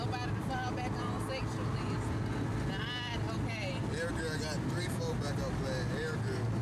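Steady low drone of a car's cabin while driving, with people's voices over it.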